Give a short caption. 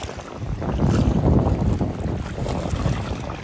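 Paddle strokes and water splashing and lapping against a paddle board as it is paddled along.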